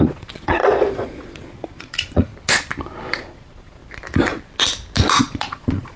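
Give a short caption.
Swallowing gulps of McCol barley soda from a can.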